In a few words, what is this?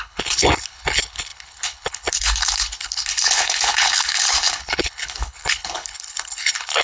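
slime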